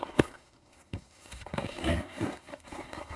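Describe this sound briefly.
Loose plastic shrink-wrap crinkling on a cardboard box as it is handled and turned over, with scattered sharp knocks from the box.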